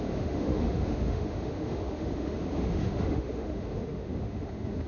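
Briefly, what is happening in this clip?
NYC Subway R68 train running along the track, heard from inside at the front of the car: a steady, loud rumble of wheels on rails and running gear, with a few faint clicks.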